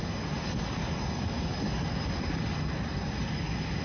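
Jet engines of Blue Angels F/A-18 Super Hornets running steadily, a thin high whine over a low rumble.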